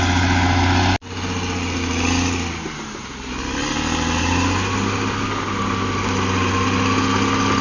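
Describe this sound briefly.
CAT D6R XL bulldozer's diesel engine running under changing load as it works.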